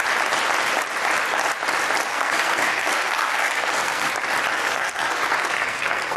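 An audience clapping: loud, steady applause from many people.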